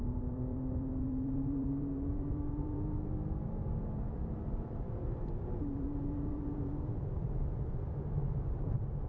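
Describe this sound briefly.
Porsche Cayman S's flat-six at full throttle, heard from inside the cabin, its note climbing through the revs again and again as it runs up through the gears.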